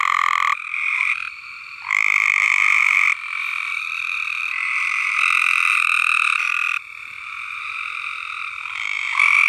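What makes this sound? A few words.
frog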